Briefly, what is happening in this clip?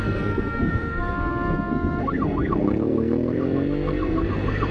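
Police motorcycle riding hard, its engine revving up through the gears again and again. Its siren sounds in spells of stepped, alternating tones.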